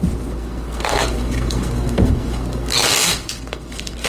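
A small tarot deck shuffled by hand, in short bursts of card-on-card rustle about a second in and more strongly about three seconds in.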